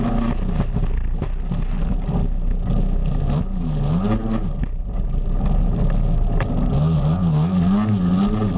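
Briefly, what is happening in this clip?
Racing jet ski's engine running hard, its revs rising and falling again and again as the craft jumps and turns.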